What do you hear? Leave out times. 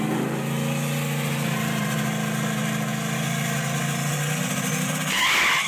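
Turbocharged Fox-body Ford Mustang drag car.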